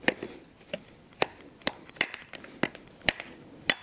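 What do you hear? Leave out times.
Cold Steel Survivalist's drop-forged, one-piece steel blade chopping into wood.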